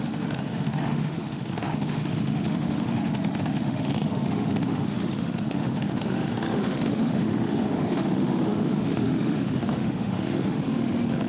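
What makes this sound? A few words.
motorcycles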